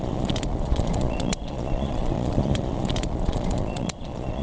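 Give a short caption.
Campfire crackling, with irregular sharp pops and snaps over a steady rushing noise.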